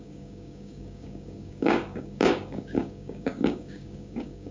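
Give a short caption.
Close-up biting and chewing of Chuy edible clay.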